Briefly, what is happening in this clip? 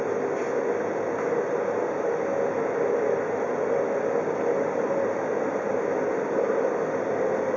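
Steady, even rushing noise of moving air, holding the same level with no rhythm or pauses.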